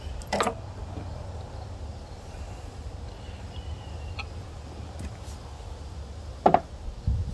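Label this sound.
handling noise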